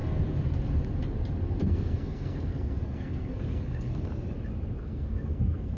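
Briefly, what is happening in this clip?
City bus running, heard from inside the cabin: a steady low engine and road rumble that eases off gradually, with a few faint knocks and rattles.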